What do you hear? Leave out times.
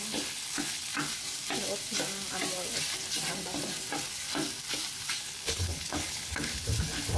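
Wooden spatula scraping and tapping against a metal wok as scrambled eggs with onion are stirred, over a steady sizzle of frying.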